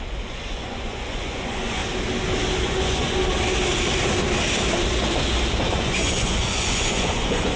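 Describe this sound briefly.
Freight train passing, its wheels clattering steadily over rail joints.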